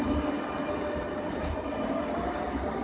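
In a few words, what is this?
tram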